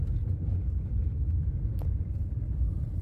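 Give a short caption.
Car driving slowly on a gravel dirt road, heard inside the cabin: a steady low rumble of tyres and engine with occasional small ticks.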